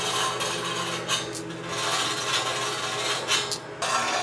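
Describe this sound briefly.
Metal clinking and scraping as nuts and bolts are fitted and tightened on a welded steel grill box.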